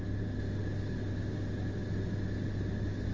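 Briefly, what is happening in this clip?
Steady low electrical hum with hiss and a faint high whine, unchanging throughout; the wicking of solder makes no sound that stands out above it.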